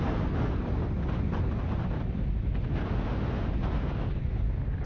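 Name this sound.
wind noise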